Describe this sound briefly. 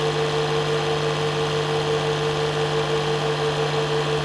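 Steady electrical hum, two unchanging tones over a faint hiss, the only sound on a silent 8mm film transfer.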